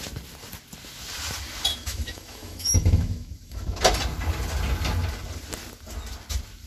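Inside a KONE traction elevator car, the sliding car doors close with several sharp clicks and clunks. From about two and a half seconds in, a steady low hum sets in as the car starts to move.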